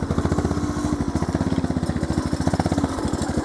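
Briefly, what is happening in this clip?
Trail motorcycle's engine running under way over a rough, muddy track, its pitch rising and falling with the throttle.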